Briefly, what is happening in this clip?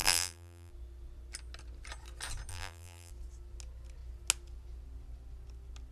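Small hard clicks and taps from a Lenovo Yoga 710 laptop's display assembly being handled while its plastic hinge covers are worked loose.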